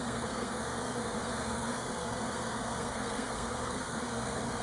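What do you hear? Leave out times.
A swarm of honey bees buzzing steadily around a hive as the swarm moves in and settles on it.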